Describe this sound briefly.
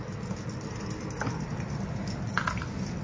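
Small plastic robot fish toys in a plastic basin of water.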